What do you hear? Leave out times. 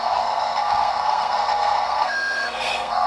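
The electric drive of a 1/14 WLtoys 14600 RC dump truck whining as it drives, rising in pitch as it speeds up and falling as it slows, in several separate runs over a steady hum.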